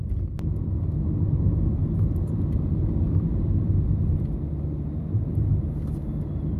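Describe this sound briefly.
Car driving, heard from inside its cabin: a steady low rumble of engine and tyre noise.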